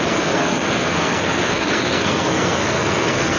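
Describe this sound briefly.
Steady rushing outdoor noise of wind and water.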